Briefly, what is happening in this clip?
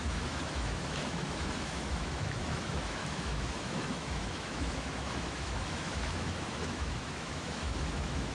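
Wind buffeting the microphone in uneven low gusts over a steady wash of surf breaking on a rocky shoreline.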